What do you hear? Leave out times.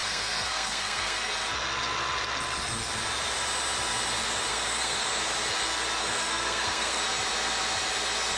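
Angle grinder with a flap disc grinding the thread off a steel M8 bolt: a continuous, steady motor whine over grinding noise.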